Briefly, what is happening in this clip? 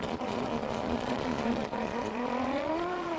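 Two cars' engines at a drag-strip start line, a white Audi TT's among them. The revs climb quickly and are held steady.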